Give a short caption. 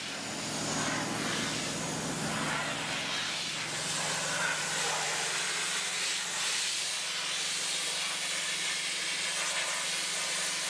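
Dustless (wet abrasive) sandblaster nozzle blasting rust off a steel truck frame.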